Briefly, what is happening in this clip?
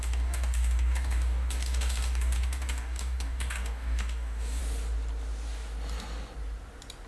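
Typing on a computer keyboard.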